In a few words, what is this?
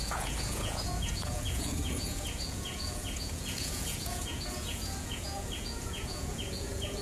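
outdoor ambience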